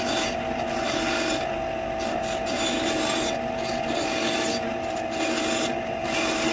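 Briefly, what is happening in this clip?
Small benchtop band saw running with a steady motor hum while its blade makes a quick series of short cuts through a strip of softwood, each cut a brief rasping burst.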